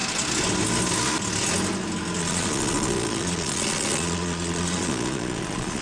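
Carbureted Chevy LUV race truck's engine revving up, rising for about a second and a half, then dropping abruptly to a steady, lower running note as it rolls slowly along. It is heard from inside the stripped cab.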